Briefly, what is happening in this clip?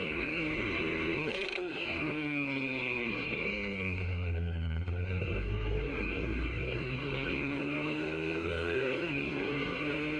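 YCF 125cc four-stroke pit bike engine heard from on the bike at full throttle round a track. The revs climb and drop again and again: short sudden drops as it changes gear, and longer falls as it slows for corners.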